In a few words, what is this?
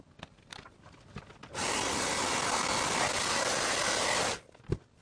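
blower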